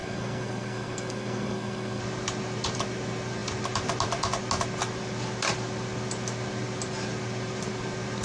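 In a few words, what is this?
keyboard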